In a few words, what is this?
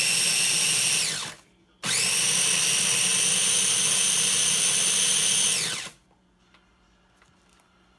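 food processor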